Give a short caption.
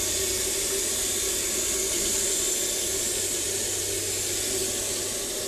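Kitchen faucet running steadily into a stainless steel sink while dishes are rinsed by hand.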